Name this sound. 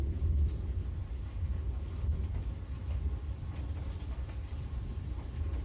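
thunder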